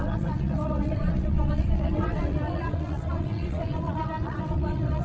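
Several women's voices chanting prayers, overlapping, with some notes held. Under them runs a steady low rumble.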